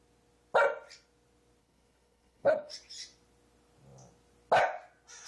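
Small dog barking three times, about two seconds apart, each bark sharp and loud. A burst of higher-pitched chattering follows near the end.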